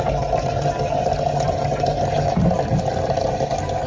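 Kitchen tap running into a stainless-steel sink, the water splashing as vegetables are rinsed in a plastic bowl, with a brief knock a little past halfway.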